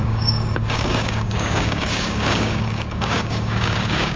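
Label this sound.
garbage truck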